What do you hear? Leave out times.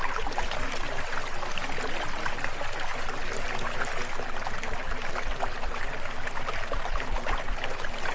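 Steady rushing noise like running water, over a strong low steady hum. The sound pulses rapidly and evenly throughout, with faint wavering low tones beneath.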